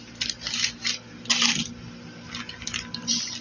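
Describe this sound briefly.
A knife cutting a slab of lemon fudge on parchment paper: short clicks and crinkles of the blade and paper in a few brief clusters.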